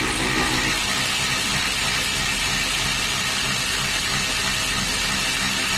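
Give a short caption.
Electric ratchet running on a socket and extension, driving a self-tapping bolt into the truck's metal.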